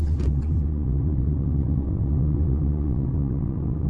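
Steady low rumble of tyre and engine noise inside the cabin of a 2021 Kia Rio LX, with its 1.6-litre non-turbo four-cylinder, cruising along the road.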